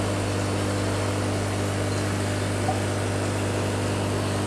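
Steady low electric hum of aquarium equipment running, with a few fainter higher tones above it.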